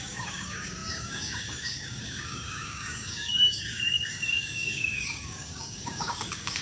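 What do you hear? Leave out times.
A sirit uncuing (kedasih cuckoo) calling again and again.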